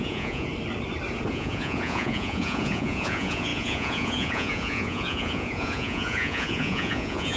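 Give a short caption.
A large flock of young chicks peeping without a break, a dense chorus of high chirps from thousands of birds in a brooding shed.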